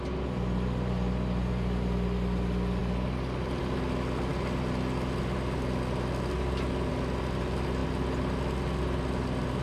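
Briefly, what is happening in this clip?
Kubota U17 mini excavator's three-cylinder diesel engine running steadily under hydraulic work.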